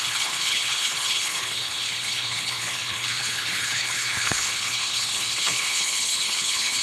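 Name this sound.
toy motor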